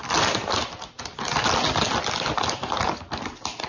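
Plastic bag of shredded cheddar cheese crinkling and rustling as it is handled and a hand digs into it, a dense crackle with no pauses.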